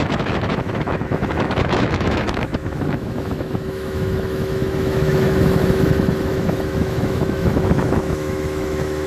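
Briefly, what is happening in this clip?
Speedboat engine running steadily at speed.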